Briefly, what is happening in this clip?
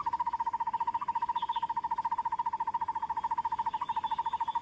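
Recorded call of the takur bukit barbet, used as a bird-lure call.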